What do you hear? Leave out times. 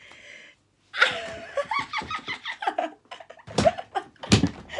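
A young woman laughing in repeated fits.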